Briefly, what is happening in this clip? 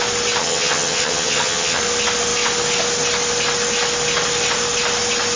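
Overcapper and conveyor line running with a steady hiss and a steady hum.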